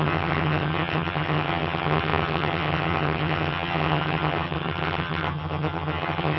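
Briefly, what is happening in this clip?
Steam train running at speed: a steady, unbroken rumble with rail noise, on an early sound-film track.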